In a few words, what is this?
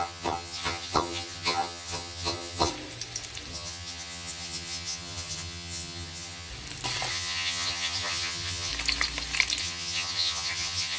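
frying food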